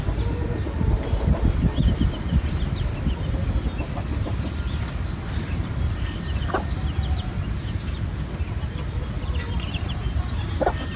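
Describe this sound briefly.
Australorp hen clucking among her young chicks, with the chicks' short high peeps scattered throughout over a low steady rumble.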